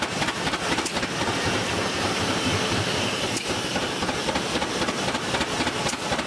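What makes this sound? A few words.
tractor engine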